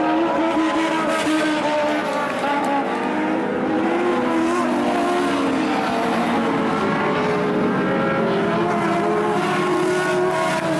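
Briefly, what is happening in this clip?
Engines of several dirt-track race cars running laps together, their overlapping pitches rising and falling as they rev up and back off.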